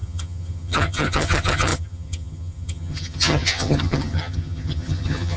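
Airsoft gun firing a rapid burst of about seven shots about half a second in, then a few more single shots later, over low rumble from the moving head-mounted camera.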